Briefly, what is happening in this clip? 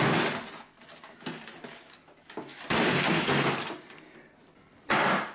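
Glass coffee-table top and a game console being smashed with a hand tool.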